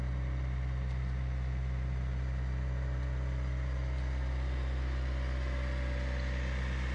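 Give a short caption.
Skid steer loader's engine running steadily while carrying a load.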